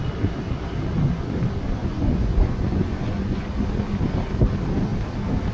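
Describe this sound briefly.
Fishing boat under way on open water, pushed by its 150 hp outboard: a rumbling mix of motor, hull and water noise with wind buffeting the microphone, and a couple of knocks.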